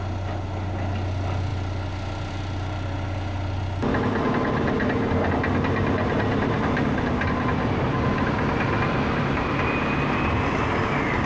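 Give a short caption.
Heavy diesel machinery on an earthworks site: first an engine idling with a steady low hum.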